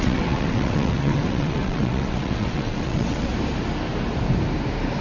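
Steady low rumble of city street traffic, with bus engines running.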